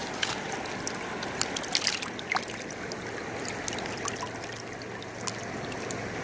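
Shallow river running over a stony bed, with scattered small splashes and drips as a wet rock is lifted out of the water by hand.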